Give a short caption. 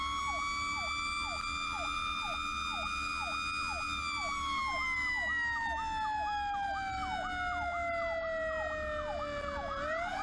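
Fire truck's sirens heard from inside the cab during an emergency response.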